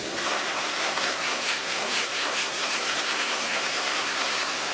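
Grooming force dryer blowing air through a dog's thick plush coat: a steady rush of air that flutters in quick, regular pulses.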